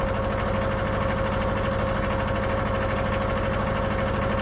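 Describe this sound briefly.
Wood-Mizer LT15 sawmill's Kohler 17 hp diesel engine running steadily, with a constant whine over the low engine rumble.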